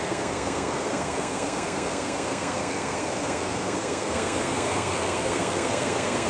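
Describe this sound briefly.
Waterfall dropping down a rock face into a plunge pool: a steady, unbroken rush of falling water.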